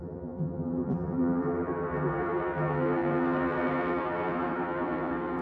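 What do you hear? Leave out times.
A 90 cm (36-inch) handmade bronze wind gong struck with a soft felt mallet.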